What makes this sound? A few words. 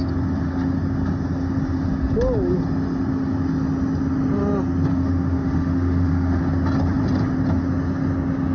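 engine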